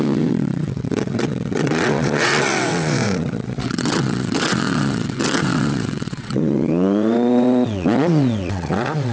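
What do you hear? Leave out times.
Motorcycle engines with aftermarket LeoVince slip-on exhausts being blipped at standstill, one bike cut after another: quick repeated revs, each rising and falling sharply in pitch.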